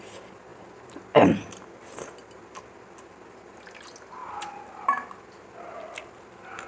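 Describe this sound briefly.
Close-miked chewing and mouth sounds of a person eating rice and curry by hand, with small wet clicks and crunches throughout.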